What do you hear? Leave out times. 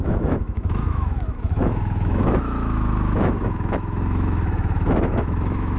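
Single-cylinder engine of a Bajaj Pulsar 160 motorcycle running at low speed on a broken, potholed road, heard from the rider's helmet, with scattered short knocks and thumps.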